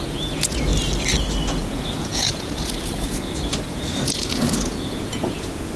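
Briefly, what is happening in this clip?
A metal spoon clinking and scraping against a ceramic plate as it cuts into a soft cake: a few light clinks.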